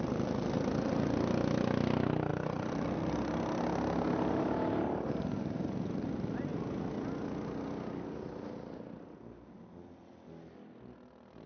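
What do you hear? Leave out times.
Racing ride-on lawn mower engines buzzing past one after another, each pass swelling and fading, several times over.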